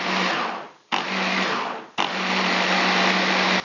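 Hand blender motor driving a chopper-bowl attachment, run in three pulses with short gaps, the last the longest, whizzing a wet chilli and garlic sauce mix.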